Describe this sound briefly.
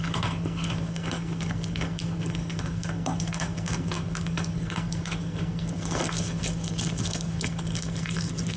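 A steady low hum with faint scattered clicks and rustles.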